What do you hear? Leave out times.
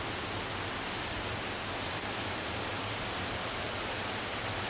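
Steady, unbroken rush of falling water from a waterfall about 50 metres high.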